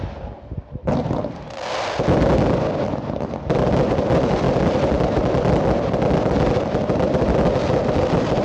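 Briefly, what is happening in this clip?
Finale barrage of consumer category 2 fireworks, cakes and T2 single shots, firing in rapid succession so that shots and bursts overlap into a continuous din.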